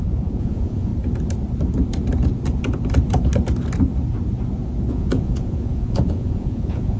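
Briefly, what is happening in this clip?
Typing on a computer keyboard: irregular runs of soft key clicks with short pauses between them, over a steady low background hum.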